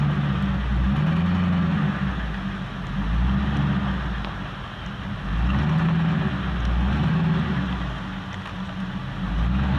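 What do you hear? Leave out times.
Pickup truck engine revving up and easing off again and again as the truck pulls on a cable rigged through pulleys to a tree, working under load.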